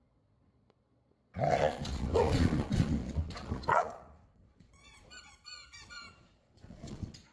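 Two pit bull-type dogs play-fighting: a loud burst of growls, barks and scuffling about one and a half seconds in, then a quick run of high squeaks, and another short scuffle near the end.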